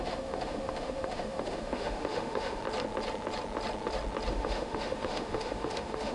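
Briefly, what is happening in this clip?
Domestic sewing machine free-motion quilting.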